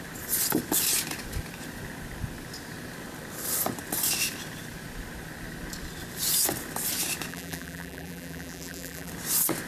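Stiff glossy card stock of replica lobby cards being shuffled by hand: four short swishes of card sliding over card, about every three seconds, with light taps, the last the loudest.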